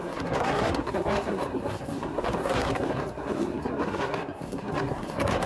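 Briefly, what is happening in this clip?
Wind buffeting the microphone over the running of LNER A4 three-cylinder steam locomotive 60009 'Union of South Africa' at speed; the loudness rises and falls unevenly throughout.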